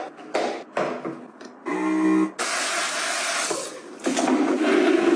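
Toiletry bottles being handled and set into a wire caddy: a quick run of short knocks and clatters, a brief pitched squeak about one and a half seconds in, then two stretches of steady hissing rustle.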